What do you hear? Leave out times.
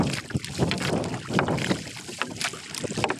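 Wind buffeting the microphone in gusts aboard a small fishing boat on the sea, with scattered small knocks and splashes.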